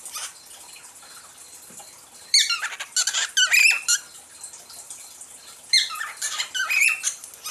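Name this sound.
parrot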